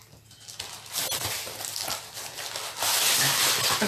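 Parcel packaging being handled and unwrapped by hand: crinkling, rustling and tearing, with a few sharp crackles, louder from about three seconds in.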